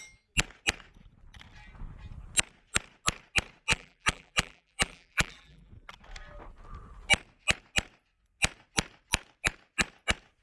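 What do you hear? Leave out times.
CZ Shadow 2 9mm pistol fired rapidly.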